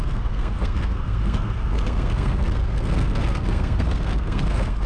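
Four-wheel-drive truck driving over a rough sandy dirt track, heard from inside the cab: a loud, steady low rumble of engine and tyres with frequent short knocks and rattles from the jolting ride.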